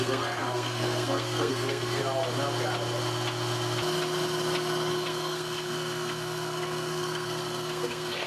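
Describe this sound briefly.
Bucket milking machine running steadily while it milks a cow: a constant motor hum and hiss from the vacuum system.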